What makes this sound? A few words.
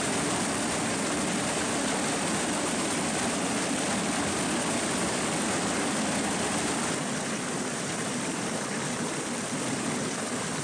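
stream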